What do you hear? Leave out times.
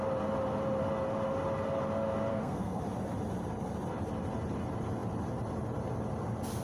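Cabin noise of a PAZ-32054 bus under way: the rumble of its ZMZ-5234 V8 petrol engine and drivetrain with a whine that rises slowly in pitch as the bus gathers speed.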